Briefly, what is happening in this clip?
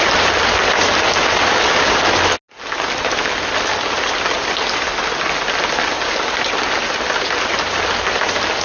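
Oil sizzling in a stainless steel pot as chopped garlic and red onion sauté, with scattered small pops.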